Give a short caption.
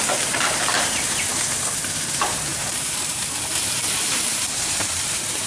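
Food sizzling on a hot grill grate.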